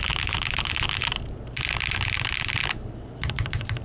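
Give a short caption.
Steady typing on a Float65 steel-case mechanical keyboard with Gateron Lunar Probe linear switches, an FR4 plate, no foam and GMK keycaps, first on a deskmat.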